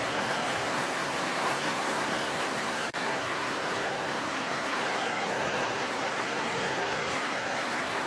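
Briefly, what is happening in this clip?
Heavy rain pouring down in a steady, even hiss with no breaks or single drops standing out.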